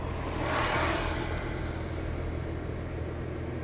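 Steady low engine and road rumble of a car being driven, heard from inside the cabin, with a brief swell of rushing noise about half a second in.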